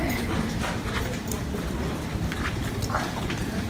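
Footsteps of several people walking on a hard corridor floor: faint, irregular clacks of shoes and sandals over a low rumble.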